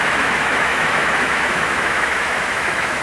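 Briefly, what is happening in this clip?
Steady hiss of the sea washing against the rocks, with no distinct sounds standing out.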